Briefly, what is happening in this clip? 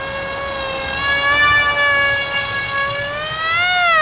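Small electric RC jet's motor and pusher propeller whining as it flies, the pitch swinging up and down with throttle and passes.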